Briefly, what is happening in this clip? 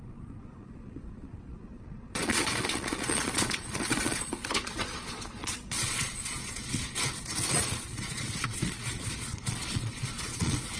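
Thin disposable plastic gloves crinkling and rustling as gloved hands mix rice with canned tuna and mayonnaise in a stainless steel bowl.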